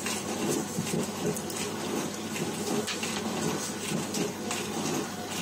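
Pages of a paper instruction booklet being handled, rustling and crinkling with small irregular scratches and taps.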